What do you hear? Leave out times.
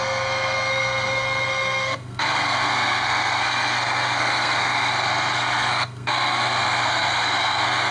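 Sony clock radio's speaker hissing with untuned static, steady whistling tones laid over the noise.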